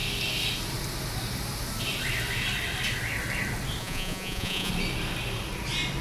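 Birds chirping in several short bursts of quick calls, over a low steady hum.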